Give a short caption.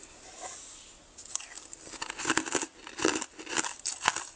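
Metal spoon scraping and scooping thick freezer frost: a dense, continuous run of crisp crunching scrapes.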